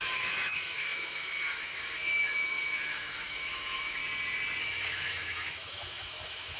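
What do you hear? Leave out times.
Handheld angle grinder running with its disc against a metal lever, grinding it down.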